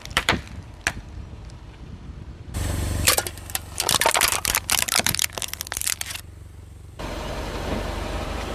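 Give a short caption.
Things cracking and snapping under a car's tyre: many sharp cracks in clusters, some stretches over the low steady hum of the car. The background changes abruptly several times between crushes.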